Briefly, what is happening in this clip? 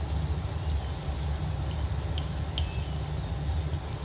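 A steady low hum with a few faint, brief clinks of a utensil on cookware.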